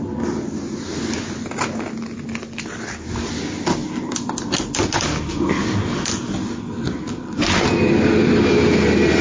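Scattered clicks and knocks from a hand handling a white PVC balcony door at its frame and handle, then a single sharp clack as the door is opened, after which a steady background noise grows louder.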